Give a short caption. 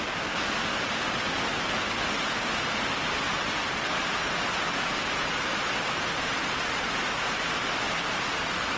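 Steady hiss of rain falling on a metal garage building.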